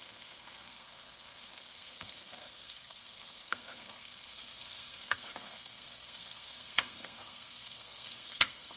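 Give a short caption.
Steak frying in butter and oil in a cast-iron skillet, a steady sizzle.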